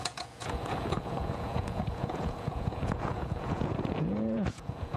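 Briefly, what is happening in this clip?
Screwdriver work on a motherboard mounted on an open-air test bench frame: a dense run of small clicks and scraping over a low rumble of handling.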